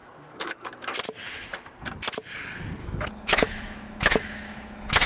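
Framing nail gun driving nails into a 2x6 wooden subfascia board: four sharp, loud shots less than a second apart in the second half, after lighter knocks and taps of the board.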